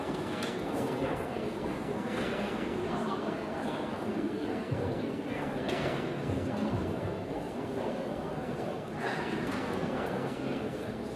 Südviertel, Essen, Deutschland - essen, museum folkwang, foyer
Im Foyer des Museum Folkwang. Der Klang der Stimmen von Museumsbesuchern an der Informationstheke, Schritte, das Verschliessen von Schliesfächern, das Öffnen und Schliessen der Infothekentür, der Hall in der hohen reflektiven Architektur.
Inside the foyer of the museum folkwang.
Projekt - Stadtklang//: Hörorte - topographic field recordings and social ambiences